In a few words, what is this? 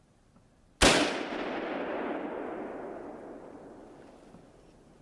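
rifle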